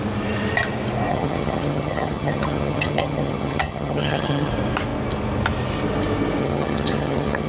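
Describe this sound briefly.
Kitchen utensils and dishes clattering and tapping in many quick, irregular knocks.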